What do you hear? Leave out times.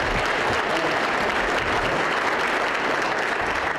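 Audience applauding, a loud, steady round of clapping that holds throughout.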